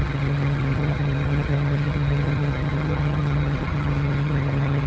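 Passenger boat's engine running steadily under way: a low, even drone.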